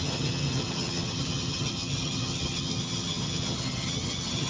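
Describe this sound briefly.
Electric motors and propellers of a homemade quadcopter, heard through the phone strapped to its frame: a steady, loud hum with a high whine above it, the pitch wavering a little throughout.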